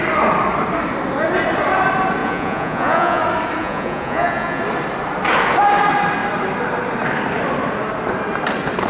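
Indistinct chatter of many voices echoing in a large sports hall, with a few sharp knocks, the loudest about five and a half seconds in and near the end.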